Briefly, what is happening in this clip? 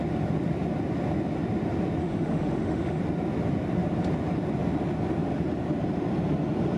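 Steady cabin noise of a Boeing 737-8200 airliner in cruise flight, heard inside the cabin: a constant deep rush of engines and airflow.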